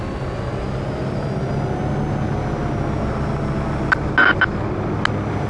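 MD500 helicopter in the flare of a practice autorotation, heard from the cockpit. A steady rotor and turbine drone carries a whine that slowly rises in pitch. Between about three and a half and five seconds in come four short, sharp clicks or knocks.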